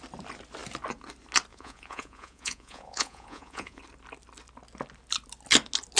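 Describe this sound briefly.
Close-miked chewing and crunching of mouthfuls of grilled, sauce-glazed freshwater eel with fresh greens: irregular wet smacks and crisp crunches.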